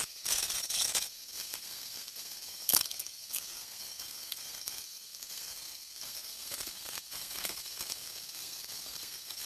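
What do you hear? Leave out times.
Six-wheel combo cabbing machine running with a steady high whir while a hard stone is ground by hand on its wet 280-grit soft wheel, with scattered sharp squeaks and clicks as the stone is pressed and moved against the wheel.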